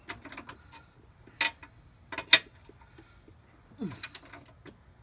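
Hand ratchet and socket clicking and clinking in a few short, separate bursts on a tightened motor-mount bolt, with a brief falling squeak about three and a half seconds in.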